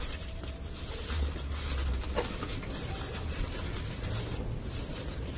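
Crepe paper rustling and crinkling as hands gather it into folds and press it in place, over a low steady hum.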